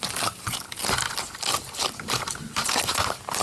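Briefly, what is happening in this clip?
Glossy slime pulled out of a clear plastic compartment tray and squished and stretched by hand: a busy stream of sticky crackles and little pops.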